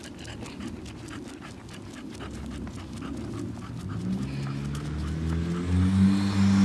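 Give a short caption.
A dog panting, with light clicks of steps on the concrete.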